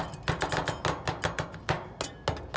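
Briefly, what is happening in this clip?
Metal spatulas chopping and tapping the ice cream mix on the cold steel plate of an iron-plate rolled ice cream griddle.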